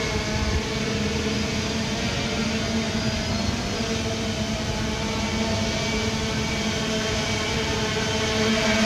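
3DR Solo quadcopter's motors and propellers humming steadily while it hovers, several steady pitched tones over a rushing wash. It gets a little louder about eight and a half seconds in.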